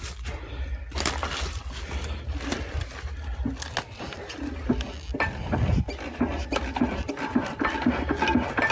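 Imperial Super Diesel single-cylinder hit-and-miss engine being turned over by hand at its flywheels to build speed for a start, without firing. It gives a rhythmic metallic clicking and clanking that comes faster from about five and a half seconds in as the flywheels speed up.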